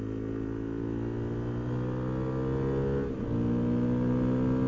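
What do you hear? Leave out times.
Motorcycle engine running at road speed, about 95 km/h, picked up by a helmet-mounted camera mic.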